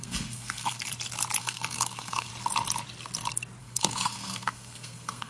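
Water poured from a plastic cup into a stainless-steel mug, splashing onto coffee powder for about four seconds, with one sharp knock a little past the middle.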